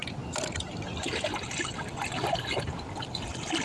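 Shallow seawater trickling and splashing lightly, with many small scattered drips and plinks and one sharper click about half a second in.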